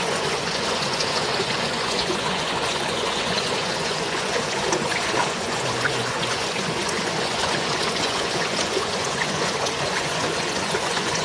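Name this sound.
river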